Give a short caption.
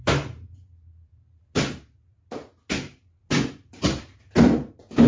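Katana blade slicing through a foam pool noodle: nine sharp cutting snaps.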